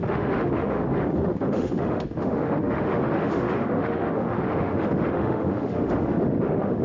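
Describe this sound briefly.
Wind buffeting the microphone.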